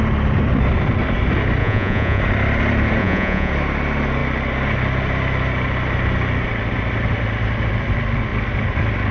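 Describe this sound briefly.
Motorcycle engine running under way.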